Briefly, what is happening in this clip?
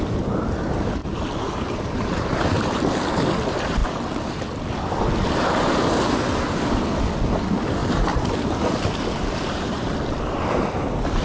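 Sea surf washing and breaking over the rocks at the water's edge.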